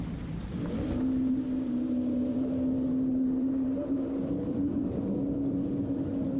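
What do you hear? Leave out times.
Yamaha VX110 personal watercraft engine under way.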